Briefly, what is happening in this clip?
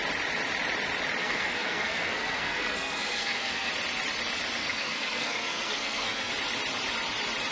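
Large band sawmill cutting a teak log lengthwise: the motor-driven band blade runs steadily through the wood, making a continuous, dense rasping whine.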